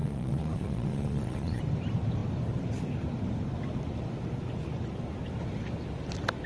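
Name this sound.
wind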